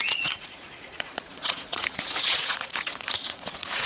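A paper sticker packet being torn open and crinkled by hand. There are bursts of crackling near the start and again about two seconds in.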